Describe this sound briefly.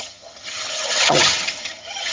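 A machete chopping and breaking through woody brush.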